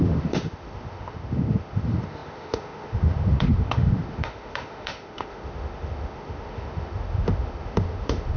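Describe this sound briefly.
Small hatchet splitting kindling against a rock.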